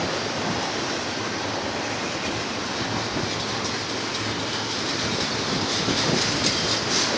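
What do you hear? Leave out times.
Double-stack intermodal container train rolling past close by: a steady rumble of steel wheels on rail with fast clicking.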